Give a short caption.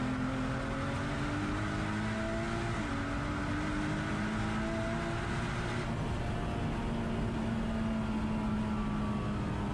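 Nissan GT-R R35's twin-turbo V6 heard from inside the cabin at speed, with heavy road and wind noise.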